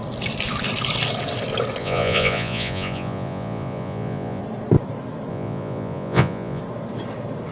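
Water poured from a measuring cup into an empty glass blender jar for about three seconds. Then a single knock, and a second sharp snap about a second and a half later as the ring-pull lid of a can of chipotles is lifted.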